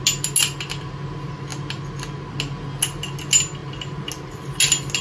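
Scattered light metallic clicks and clinks of small machined metal parts being handled: an M6 countersunk screw being fitted and turned by hand into a model steam engine's metal base and body, with a few sharper clicks near the start and near the end.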